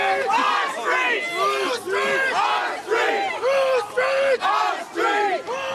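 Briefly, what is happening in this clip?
A large crowd of people shouting and yelling over one another, loud and unbroken, with many voices overlapping at once.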